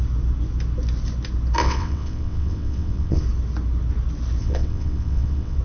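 Silicone spatula scraping thick cookie dough off a stand mixer's paddle beater and around its stainless steel bowl. A few light clicks and knocks against the metal, the sharpest about one and a half seconds in with a brief ring, over a steady low hum.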